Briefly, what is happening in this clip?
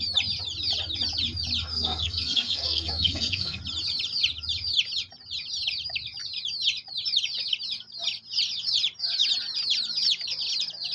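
A flock of young chicks peeping nonstop.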